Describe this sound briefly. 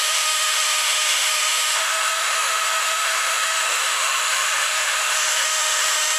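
Milling machine running an end mill through a block of damascus steel (C45 and 4340).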